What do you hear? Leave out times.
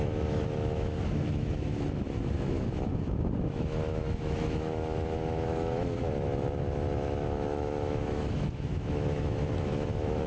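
Honda CBR150R's single-cylinder engine pulling away and accelerating through the gears.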